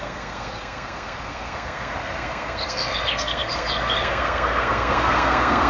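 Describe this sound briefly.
A road vehicle passing along the road behind the field.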